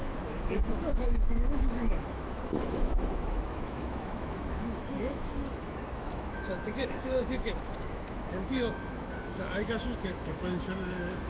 bilbao uribitarte pier
the pier of Uribitarte near the river and in front of the town hall
Biscay, Spain